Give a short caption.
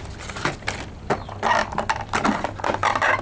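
Clear plastic parts bags crinkling and rustling as they are handled, with irregular sharp crackles.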